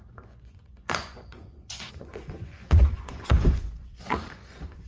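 A hard plastic Pelican case being handled and tipped over on a rubber floor mat: two sharp clicks, then two heavy thuds about half a second apart and a lighter knock.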